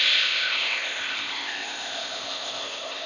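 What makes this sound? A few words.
hiss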